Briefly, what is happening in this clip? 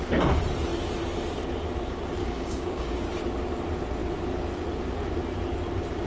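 Meitetsu 5000 series train heard from inside the car, its traction motors whining under field chopper control.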